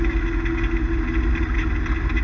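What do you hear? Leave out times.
Rally car engine running hard under load, heard inside the cabin over steady tyre and road noise.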